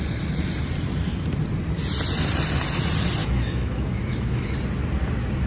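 Milky tea poured from a metal kettle into a clay cup, a steady hissing stream over a low rumble, cut off abruptly about three and a half seconds in.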